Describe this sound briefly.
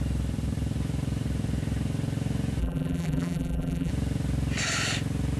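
A vehicle engine idling steadily.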